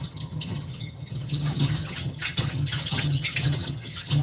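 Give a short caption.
Tap water running into a stainless-steel kitchen sink while dishes are washed and rinsed by hand, with a few sharp clinks of dishware.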